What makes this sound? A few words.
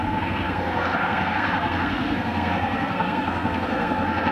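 diesel locomotive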